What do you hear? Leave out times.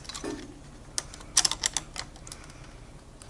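Scattered light metallic clicks of a 10 mm socket tool on a long extension working the nut onto a starter solenoid's cable terminal.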